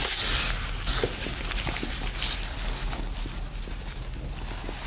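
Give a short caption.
Dry flour-and-corn-starch breading rustling and crunching as gloved hands press and turn a battered chicken breast through it.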